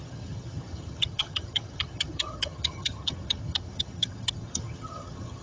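A quick run of sharp clicks, about five a second for three and a half seconds, spacing a little wider toward the end.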